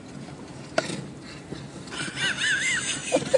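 A woman's high, wavering shriek of surprise about halfway through, with a hiss of noise under it, followed by short bursts of laughter near the end.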